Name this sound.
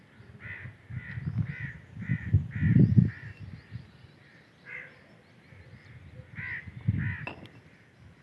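crow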